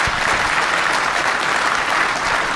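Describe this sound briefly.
Audience applauding after a talk: dense clapping that swells and holds steady.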